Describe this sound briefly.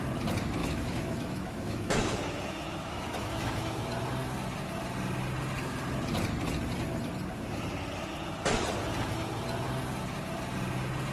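Heavy diesel truck engine running.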